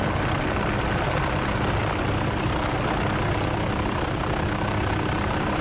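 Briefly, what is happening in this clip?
Lava fountains erupting on Kīlauea's summit lava lake, making a steady, loud rumbling rush.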